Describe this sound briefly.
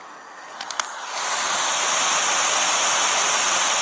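White noise from a DIY wake-up light's white-noise generator, played through headphones.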